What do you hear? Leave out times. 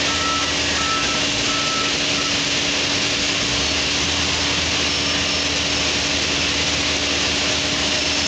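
LOVOL wheel loader's diesel engine running steadily as it works, with deeper surges in stretches.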